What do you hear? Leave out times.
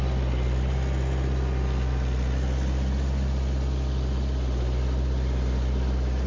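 Kioti compact tractor's diesel engine running at a steady speed while it pulls a box blade over a gravel road.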